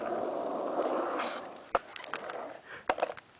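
Skateboard wheels rolling on rough concrete, a steady grinding rumble that dies away about halfway through, followed by a few sharp knocks.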